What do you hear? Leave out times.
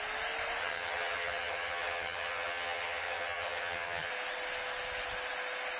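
A small electric power-tool motor runs steadily with a whine over a constant hiss while the steel screwdriver shaft is polished with fine P1000 sandpaper.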